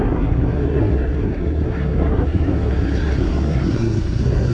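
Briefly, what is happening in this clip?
Dirt bike engine running loud and steady.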